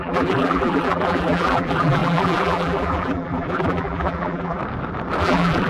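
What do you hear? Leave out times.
Wind rushing over a phone microphone on a moving motorcycle, with the motorcycle's engine running underneath.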